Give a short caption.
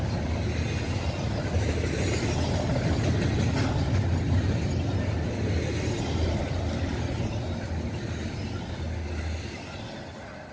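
Double-stack intermodal freight cars rolling past close by.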